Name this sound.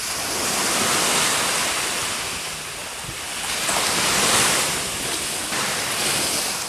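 ocean waves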